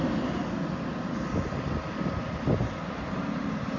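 JCB 3DX Super backhoe loader's diesel engine running steadily as the machine drives slowly over rough ground, with a short sharp crack about two and a half seconds in.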